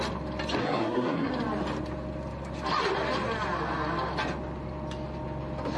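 Steady drone of a fishing vessel's engine and deck machinery while the purse-seine net is hauled, with crew voices calling over it a few times.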